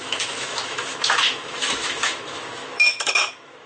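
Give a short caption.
Crinkling and rustling of a foil butter wrapper being folded up.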